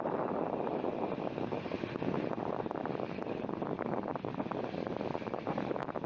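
Boeing 787-9 airliner's jet engines, a loud steady rush of noise, with some wind on the microphone.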